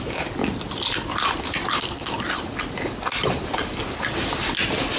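Close-miked chewing of crispy KFC fried chicken: faint, irregular crunches and mouth clicks, with one louder crunch a little past the middle.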